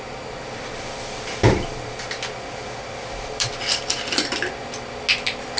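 A single sharp knock about one and a half seconds in, then a scatter of faint clicks and clinks as a glass bottle is picked up and handled, over a steady low hum.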